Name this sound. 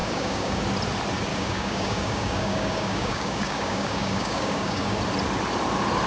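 road traffic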